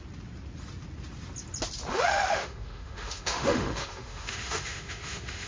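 A bird calls twice, about one and a half seconds in and again a second and a half later, each call rising and then falling in pitch, the second sliding well down. A steady low outdoor rumble runs underneath.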